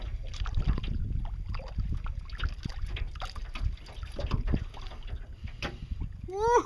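Wind buffeting the microphone and water slapping a jon boat's hull, with small knocks and rattles while a fishing reel is cranked. Near the end a loud pitched call comes in, made of quick wavering pulses.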